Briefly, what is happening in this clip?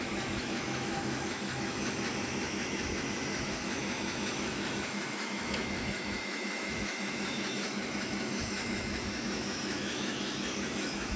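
Cordless T-blade hair trimmer buzzing steadily as it edges a hairline.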